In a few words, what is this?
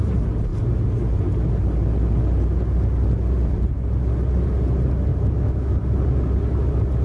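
car interior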